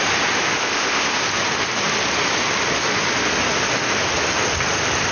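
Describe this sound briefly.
Heavy rain falling steadily on a wet asphalt street and roofs.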